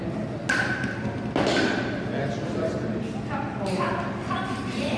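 Two sharp knocks less than a second apart, the second one louder and ringing briefly, over a murmur of indistinct voices echoing in a large hall.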